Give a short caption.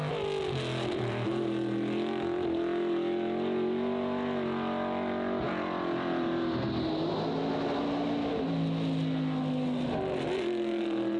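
Race car engines at racing speed on a road circuit, their pitch climbing under acceleration and dropping back as cars shift and brake, one after another without a break.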